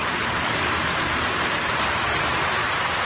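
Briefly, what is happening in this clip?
O gauge model trains running on the track: a steady, even rolling noise of wheels and motors with a low rumble beneath.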